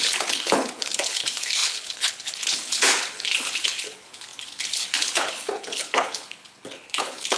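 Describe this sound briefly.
Clear plastic packaging crinkling and crackling as a wiring harness is pulled out of its bag and unravelled by hand.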